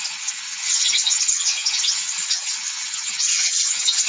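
Thin raw potato slices deep-frying in hot oil in a stainless steel pan: a steady, dense crackling sizzle with many small pops. The slices have just been added.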